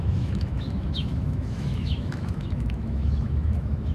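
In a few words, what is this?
bird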